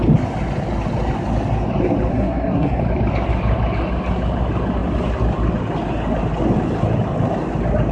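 Engine of a road-paving machine running steadily.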